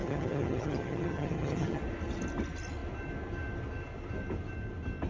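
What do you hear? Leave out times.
Diesel-electric locomotive pulling a passenger train slowly past.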